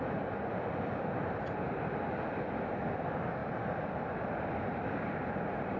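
Jet airliner engine noise: a steady, even rumble that neither rises nor falls.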